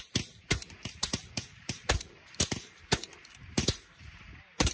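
Several suppressed 7.62 mm M110A1 semi-automatic rifles firing along a firing line: sharp, loud shots from more than one rifle overlapping at uneven spacing, about three or four a second.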